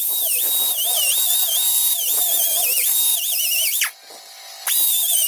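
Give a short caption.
Pneumatic right-angle grinder with a small sanding disc taking rust off the steel of an old hewing axe head: a high whine that dips in pitch and recovers again and again as the disc is pressed in and eased off, over a steady hiss.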